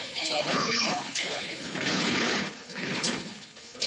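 Several people talking indistinctly in a room, including a high-pitched voice, with a noisier, rougher stretch about two seconds in.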